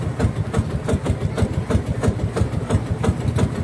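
Outrigger boat's engine idling, an even, rapid chugging of about seven or eight beats a second.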